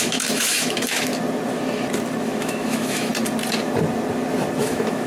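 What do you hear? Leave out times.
A steady low mechanical hum runs throughout, most likely an appliance.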